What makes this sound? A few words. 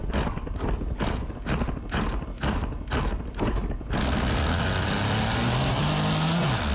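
nitro engine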